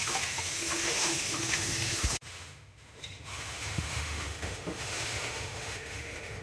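Tap water running into a steel sink and splashing over hands being washed, cut off suddenly a little over two seconds in. A much quieter low hum follows.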